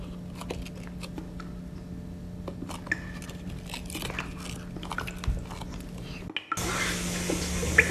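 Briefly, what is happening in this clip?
A metal spoon stirring slime in a small glass bowl: a scatter of light, irregular clicks and scrapes of spoon on glass over a low steady hum.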